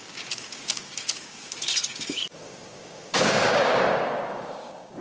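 Light clicks and rattles of the rifle and ramrod being handled during loading, then, about three and a half seconds in, a single loud shot from a .50-calibre CVA Accura LR v2 inline muzzleloader charged with Blackhorn 209, its report dying away over about a second and a half.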